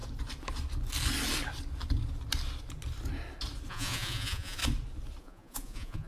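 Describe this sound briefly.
The lid of a kimchi cup-ramyun bowl being peeled back and pulled off close to the microphone: rustling, scraping and crinkling.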